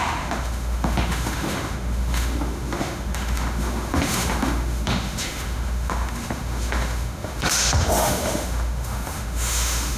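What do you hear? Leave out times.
Knife-sparring movement on a wooden floor: scattered footsteps, shoe scuffs and taps, with heavy breathing from the exertion.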